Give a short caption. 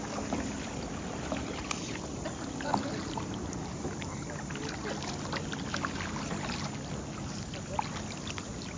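Kayak paddles dipping into calm water: scattered small drips and splashes over a steady high hiss.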